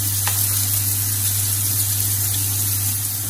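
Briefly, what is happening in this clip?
Burger patties, bacon and onion rings sizzling on an electric teppanyaki griddle, with a few light clicks of tongs and a spatula on the plate, over a loud steady low hum.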